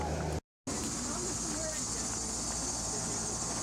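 Steady high-pitched chorus of insects, with a brief dropout about half a second in. Before the dropout a low steady machine hum from the PTHP unit's fan is heard.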